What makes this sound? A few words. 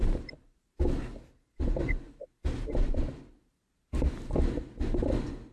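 thumps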